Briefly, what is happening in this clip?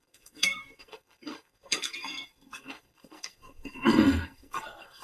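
Metal spoons clinking against glass cereal bowls as cereal and milk are scooped, a few short ringing clinks, with chewing and mouth sounds in between.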